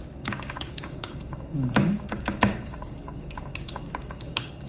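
Fingers patting and pressing seasoning into raw rib-eye steaks on a plastic tray: an irregular run of small, quick wet taps and clicks.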